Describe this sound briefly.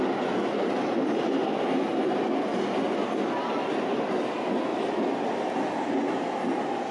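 A train moving along the track.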